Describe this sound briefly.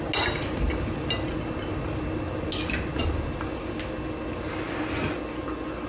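Metal knife and fork clinking and scraping on a dinner plate while cutting grilled chicken, in irregular sharp taps.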